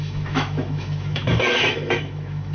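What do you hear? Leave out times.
Plates and cutlery clinking as they are handled on the table.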